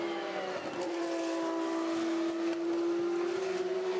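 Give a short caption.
Several GP2 single-seater race cars with 4-litre Mecachrome V8 engines running at high revs through a corner. Their engine notes overlap, gliding down and back up over and over as the cars slow and accelerate.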